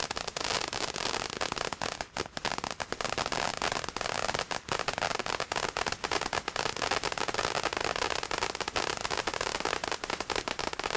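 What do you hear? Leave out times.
Chaos World P3077 ground fountain firework spraying sparks. It makes a steady, loud hiss packed with dense crackling.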